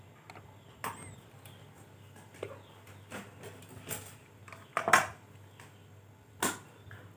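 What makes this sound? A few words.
plastic straws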